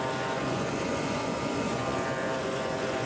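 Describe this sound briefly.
CNC oscillating-knife cutting machine running as it cuts EPE foam: a steady machine drone.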